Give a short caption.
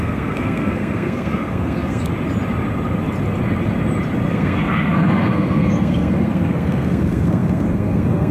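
Jet aircraft engines running.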